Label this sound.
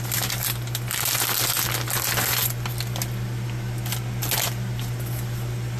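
plastic bag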